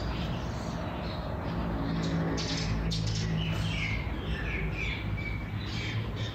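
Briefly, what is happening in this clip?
Several birds calling and chirping, faint.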